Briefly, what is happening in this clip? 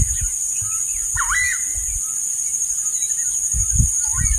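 A steady, high-pitched insect chorus in marshland, with a few short bird calls.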